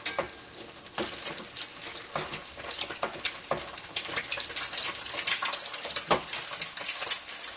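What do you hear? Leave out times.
Eggs frying in oil in a frying pan: faint, irregular crackling and popping of spattering oil over a low sizzle.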